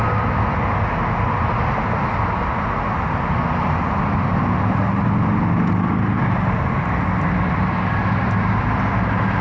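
Steady low rumble of vehicle engines running, with no distinct events.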